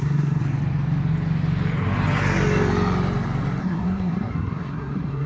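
Road traffic: a motor vehicle passes close by, its noise swelling to a peak about two and a half seconds in and then fading, over a steady low rumble of traffic.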